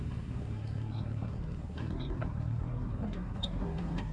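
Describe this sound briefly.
An SUV engine pulling a trailer at low speed over rough ground.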